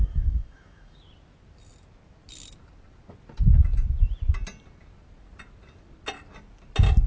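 Socket ratchet clicking as it is worked on a tight mower blade bolt under a Husqvarna garden tractor's deck, with three loud low thuds: at the start, in the middle and near the end.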